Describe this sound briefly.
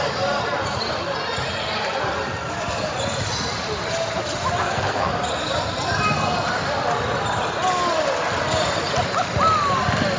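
Basketball dribbling on a hardwood gym floor with unintelligible spectator chatter echoing in a large hall.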